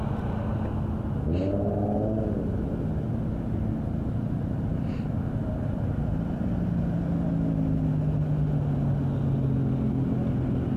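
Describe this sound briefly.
Car engines running at a car meet.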